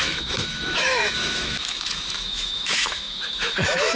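Short voice sounds at the start and again about a second in, over a quiet background with a faint steady high whine. Two sharp clicks, one early and one about three seconds in.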